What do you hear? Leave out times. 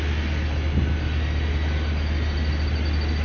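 Steady low drone of a ship's machinery, with a faint high whine held above it.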